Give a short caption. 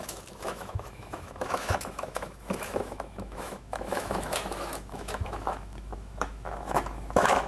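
Cardboard box and clear plastic blister packaging being opened and handled.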